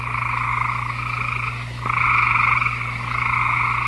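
Frogs trilling in chorus: long, pulsing trills that overlap, each lasting a second or two with brief breaks between them.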